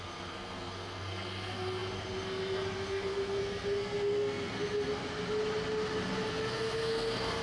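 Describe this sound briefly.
Convoy of diesel locomotives approaching, growing steadily louder.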